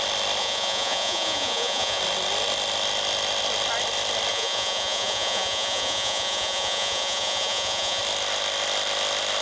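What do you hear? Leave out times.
A 12-volt handheld car vacuum and air compressor combo running in compressor mode, its small electric motor humming steadily with a high whine as it pumps air through a hose into an exercise ball.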